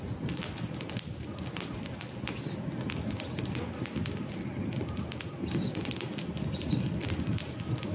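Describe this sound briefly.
Wood campfire burning, with constant crackling and sharp pops and snaps over the low rush of the flames. A few faint bird chirps come through now and then.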